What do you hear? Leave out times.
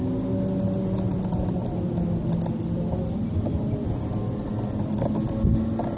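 Light, scattered clicks and taps of Torx keys and small screws as the steering-column switch screws are undone.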